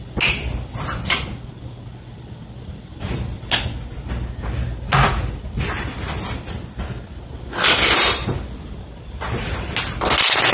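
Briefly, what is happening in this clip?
Playing cards being handled.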